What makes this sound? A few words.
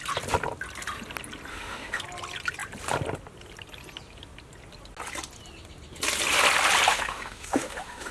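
water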